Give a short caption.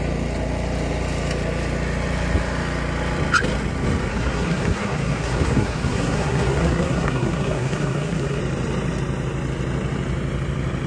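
Snowblower engine running steadily under load while the machine clears snow and throws it from the chute.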